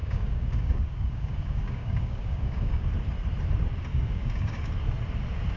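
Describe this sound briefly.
Sportsmobile camper van driving, heard from a camera on its roof: a steady low rumble of wind buffeting the microphone and road noise, with light ticks and clicks now and then.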